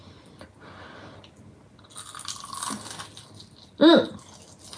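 Crunching and chewing as a piece of Japanese fried chicken (karaage) is bitten and eaten, with a short voiced sound from the eater about four seconds in.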